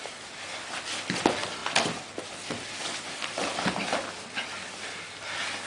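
Irregular thumps and scuffs of two grapplers' bodies, hands and bare feet on a rubber-floored mat as they scramble, the sharpest knocks clustered around the second and fourth seconds.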